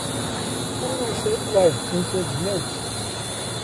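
A man's brief spoken remark over a steady background hiss with a faint high, even whine.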